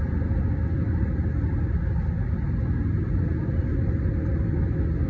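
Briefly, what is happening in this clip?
Airbus A320's IAE V2527-A5 turbofan engines at climb power, heard inside the cabin over the wing: a steady low rumble with a steady hum above it, unchanging throughout.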